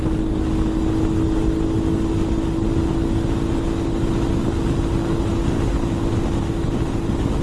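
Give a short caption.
Mondial RX3i Evo's single-cylinder engine running at a steady highway cruise under open throttle, under heavy wind rush on the microphone. It runs evenly, not yet misfiring on the last of its fuel.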